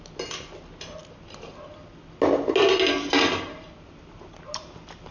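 Plates and cutlery clinking at a meal: a few light clicks, then a louder clatter lasting about a second a little before halfway, and a few small clicks near the end.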